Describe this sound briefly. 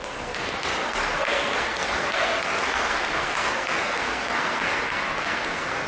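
Audience applauding.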